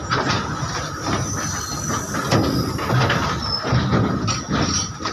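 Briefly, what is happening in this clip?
Freight train of open coal wagons rolling past close by: steady rumble and clatter of wheels on the rails, with sharp knocks here and there and a thin, steady wheel squeal running underneath.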